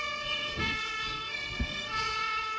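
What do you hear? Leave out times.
German fire engine's two-tone siren (Martinshorn) alternating between a high and a low note.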